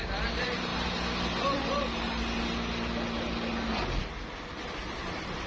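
Steady hum of running sawmill machinery over a constant hiss; its tone cuts out about four seconds in. Workers' voices are heard briefly in the background.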